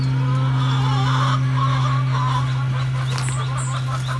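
Poultry clucking and calling in the background, with a quick run of short repeated calls near the end, over a steady low hum. A small bird gives one short falling chirp at the start.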